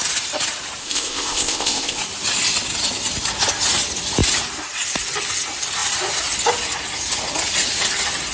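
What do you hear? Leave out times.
Steady hissing factory noise around a silicone compression-moulding press, with a few dull knocks.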